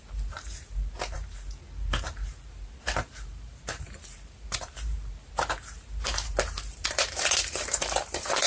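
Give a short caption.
White slime being stretched, folded and squeezed by hand.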